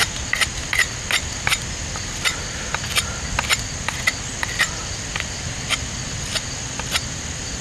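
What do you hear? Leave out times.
Cold Steel Bushman fixed-blade knife whittling a point onto a wooden stick.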